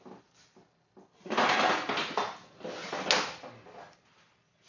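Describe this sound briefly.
Irregular clunks, knocks and scrapes of hands and tools working on a new Honda TRX420 ATV and its steel shipping-crate frame during uncrating.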